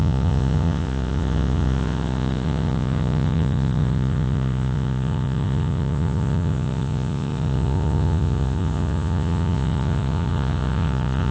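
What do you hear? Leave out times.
BOMAG BPR 65/70 D reversible vibratory plate compactor.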